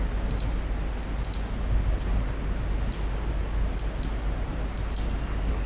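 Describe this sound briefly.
Scattered clicks of a computer mouse and keyboard.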